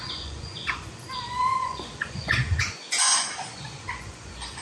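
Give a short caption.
A baby macaque's short, high squeaks, a few times, among sharp knocks of things handled on a stone countertop.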